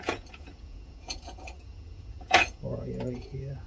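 Small brass carburetor jets clinking against each other and the bench as they are picked out by hand: a clatter that stops just after the start, a few faint clinks, then one sharper click a little past halfway.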